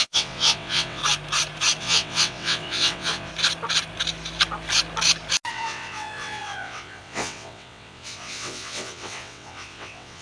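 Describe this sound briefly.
Fresh coconut flesh being grated by hand.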